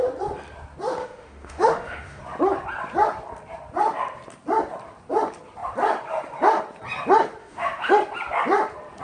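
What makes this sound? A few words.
dog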